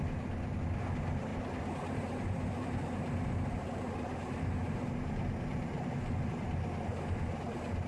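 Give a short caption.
Truck driving at road speed: a steady engine drone under tyre and road noise.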